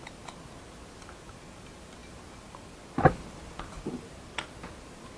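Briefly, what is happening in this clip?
Camera being bumped.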